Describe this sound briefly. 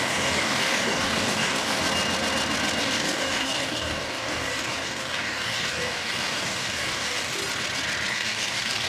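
A freight train of tank cars rolling past, its wheels rumbling and clattering steadily on the rails.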